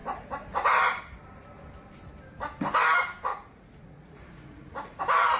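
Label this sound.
chicken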